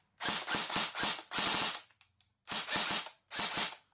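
Tokyo Marui M4 airsoft electric gun (AEG) firing on full auto, its stock gearbox cycling in four short bursts of rapid shots.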